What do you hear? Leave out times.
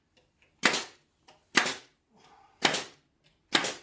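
Pneumatic nail gun firing nails into wooden boards.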